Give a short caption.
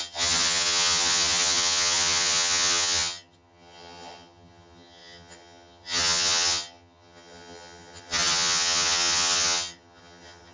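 Compressed air hissing from an air-line nozzle, used to inflate fishing buoys, in five sharp on-off blasts.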